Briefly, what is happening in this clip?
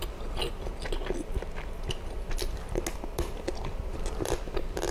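Close-up crunching and chewing of hard candy, many sharp bites and crunches in quick succession.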